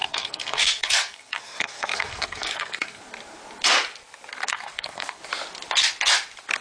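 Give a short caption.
Spring-powered airsoft pistol being fired, with its mainspring stretched for more power: about five loud, sharp snaps, some in quick pairs, with smaller clicks and knocks between the shots.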